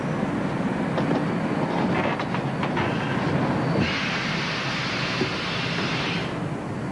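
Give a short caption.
Steady rumble of a moving passenger train heard from inside a car.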